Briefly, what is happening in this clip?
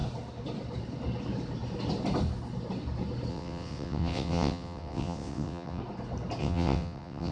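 Tze-Chiang express train running, heard from inside a carriage.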